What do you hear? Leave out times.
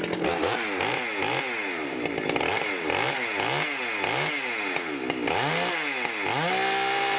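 Husqvarna 394 XP two-stroke chainsaw revving. The throttle is blipped again and again.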